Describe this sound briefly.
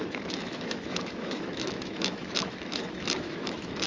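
Carrera Hellcat mountain bike riding over a rough off-road trail.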